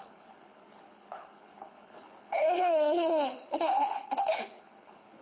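A toddler's high-pitched squealing laugh, one long wavering squeal about two seconds in followed by a shorter run of broken laughing bursts.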